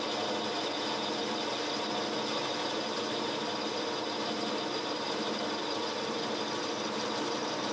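Boxford lathe running steadily with its motor and gear whine while a parting-off tool cuts into a small metal roller, with a brief tap just before the end.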